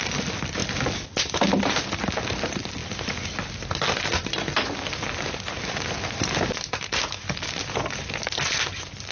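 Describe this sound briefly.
Blocks of gym chalk being crushed: a dense, unbroken run of crunches and crackles.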